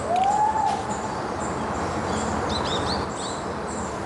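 Steady forest background noise. Near the start a single drawn-out call rises and then falls over about a second, and later a few quick high bird chirps sound from the canopy.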